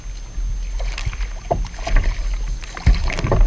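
Water sloshing against a kayak hull, with scattered knocks and creaks from the boat and fishing tackle and a heavier thump a little past two and a half seconds in.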